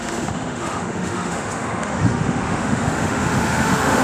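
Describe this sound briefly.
Road traffic going by: a steady rush of passing cars.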